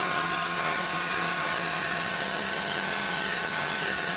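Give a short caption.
Bearcat 85 hp outboard motor running steadily at speed, over the rush of water and wind from the hull and wake.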